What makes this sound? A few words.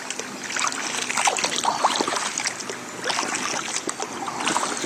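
kayak paddle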